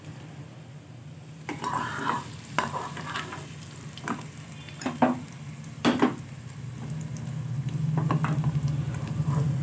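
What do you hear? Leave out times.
Potato wedges sizzling in hot mustard oil in a nonstick pan, with a plastic spatula scraping and knocking against the pan again and again as the wedges are turned and lifted out. A steady low hum runs underneath.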